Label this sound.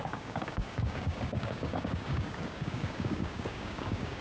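horse hooves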